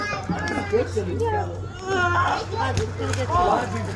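Several people's and children's voices chattering and calling at once, none clearly in words, over a steady low hum.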